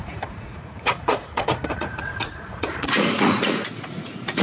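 Steel scribe scratching a cut line into overlapping sheet-metal body panels: scattered sharp clicks and taps, then two stretches of rapid rasping scratching, one about three seconds in and another near the end.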